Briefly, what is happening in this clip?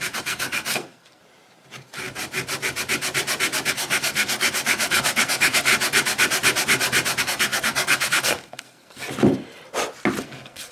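Hand sanding with 120-grit sandpaper on a block, rubbing quick back-and-forth strokes over a 3D-printed pattern coated in high-build filler primer. The strokes come in several runs with short pauses between them.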